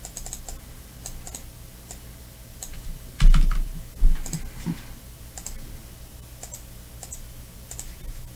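Computer keyboard keystrokes and mouse clicks, a few scattered taps, with two louder dull thumps about three and a half seconds in.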